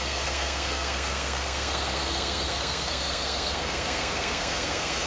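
Loud, steady din of a ship's engine room: running diesel machinery gives a deep hum under a rushing noise. A faint high whine sounds above it for a couple of seconds in the middle.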